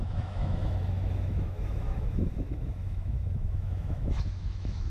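Fishing boat's engine running in a steady low drone, with wind on the microphone and sea water rushing and splashing along the hull. A short sharp click right at the start.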